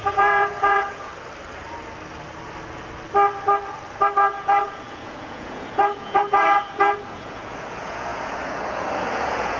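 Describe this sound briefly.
Car horns tooting in short beeps, a few at a time in several quick groups.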